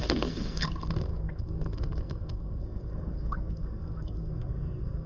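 Lake water splashing and dripping as a bass is lowered into the water by hand and released, busiest in the first second, then small drips and trickles. A steady low rumble runs underneath.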